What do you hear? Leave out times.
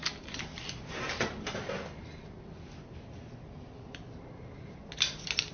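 Light metallic clinks, taps and scrapes, irregular and in clusters, as parts of a Coleman 125 ATV engine are handled: the cylinder, its timing chain and a screwdriver knocking against the metal.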